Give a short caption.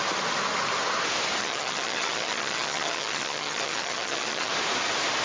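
Mountain stream rushing over rocks and small cascades.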